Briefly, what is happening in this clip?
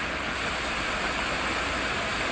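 Water rippling and flowing steadily, an even, unbroken rush.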